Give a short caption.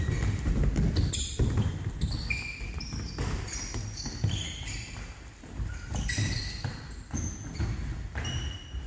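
Indoor football game in a sports hall: many short high squeaks of shoes on the hall floor and repeated thuds of the ball being kicked and bouncing, echoing in the hall.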